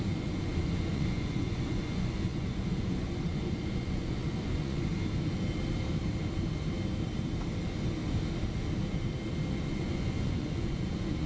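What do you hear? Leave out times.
Inside the cabin of a Boeing 777-300ER on final approach: the steady deep roar of airflow and the GE90-115B turbofan engine, with faint steady whining tones above it.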